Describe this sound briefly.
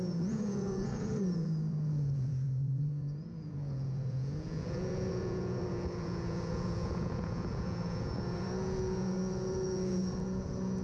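Supercharged Rotax 1630 ACE three-cylinder engine of a 2018 Sea-Doo RXP-X 300 jet ski running hard, its pitch rising and falling again and again with throttle changes through the turns, with a high whine that follows the engine speed. Rushing wind and water spray run underneath.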